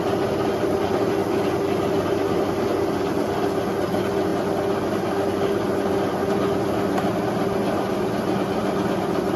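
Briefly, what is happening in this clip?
1941 Monarch 12CK engine lathe running under power.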